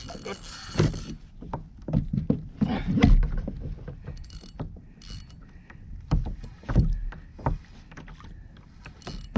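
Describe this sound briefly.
Spinning reel worked against a hooked snapper on a bent rod.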